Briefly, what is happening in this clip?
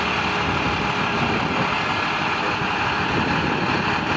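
Utility boom truck's engine running at a steady idle, an even, continuous drone with a steady hum over it.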